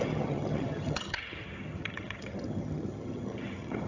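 Pool break shot: two sharp cracks about a fifth of a second apart as the cue tip strikes the cue ball and the cue ball smashes into the racked balls. A few lighter clicks follow as the scattering balls knock together.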